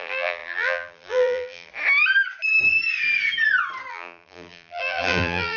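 A one-year-old boy crying and fussing while being carried in a baby carrier: several short cries, then one long, high wail about one and a half seconds in. He is unhappy at being worn in the carrier.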